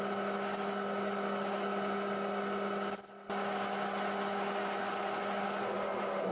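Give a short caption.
Metal lathe running with a twist drill in the tailstock boring into a spinning steel bar, drilling the hole for an M12 thread: a steady machine hum.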